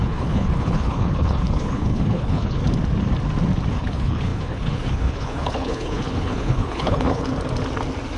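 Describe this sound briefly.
Mountain bike rolling fast over a dirt fire road, with tyre rumble, rattles from the bike and wind on the handlebar camera's microphone.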